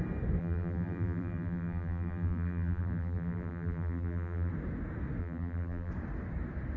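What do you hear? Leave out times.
Airplane passing overhead: a steady low rumble that slowly grows fainter.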